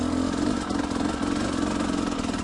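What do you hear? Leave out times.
Motorcycle engine under way.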